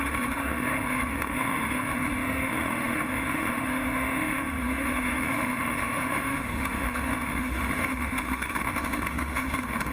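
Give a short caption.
Race truck engine running hard at high, steady revs, a loud continuous drone mixed with the rush of wind and the rumble of the truck on rough dirt.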